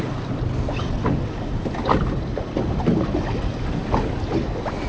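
Wind buffeting the microphone over open sea, with water slapping against a boat's hull in a few short splashes.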